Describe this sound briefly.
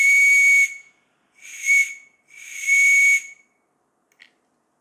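A small whistle blown by compressed air from an air-duster can through a thin straw: six short shrill blasts of one steady pitch with a hiss of air.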